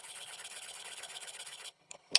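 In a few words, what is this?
woodworking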